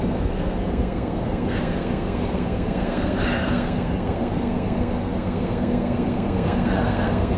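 Hong Kong MTR Light Rail Phase 1 car running slowly toward a stop: a steady low rumble of wheels on rails with a steady hum. Short higher hissing noises come in about two, three and a half, and seven seconds in.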